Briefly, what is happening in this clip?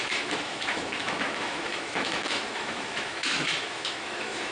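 Pet scrambling on a fabric couch and blanket.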